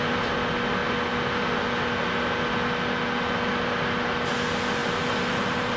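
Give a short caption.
Electric train of the Ichibata Electric Railway standing at the station, its onboard equipment and fans giving a steady hum with a few held tones over a constant hiss.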